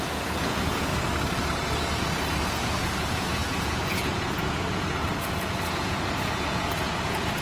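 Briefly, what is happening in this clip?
International 4300 truck's diesel engine idling steadily, with occasional sharp metal clanks and rattles from the steel side panels and their latch chains being handled.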